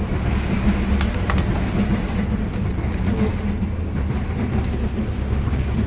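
Steady low background rumble with a faint hum, and a few light clicks of the gas stove's metal valve assembly and gas pipe being handled.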